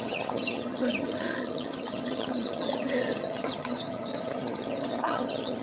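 A crowded tub of day-old chicks peeping, many high falling peeps overlapping without pause. A steady low hum runs underneath, and a single sharp knock comes about five seconds in.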